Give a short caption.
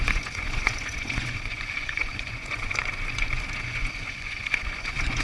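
Mountain bike riding down a rocky singletrack: tyres crunching over loose stones.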